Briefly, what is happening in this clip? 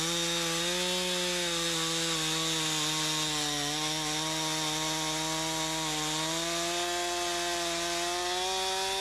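Two-stroke Stihl chainsaw running near full throttle.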